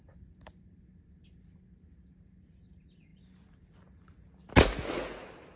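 A single shotgun shot about four and a half seconds in, sharp and loud, its echo trailing away over about a second.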